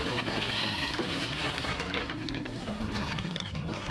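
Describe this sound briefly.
Garbage truck engine running amid heavy rumbling noise.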